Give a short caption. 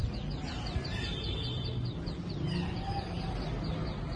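Steady rain ambience.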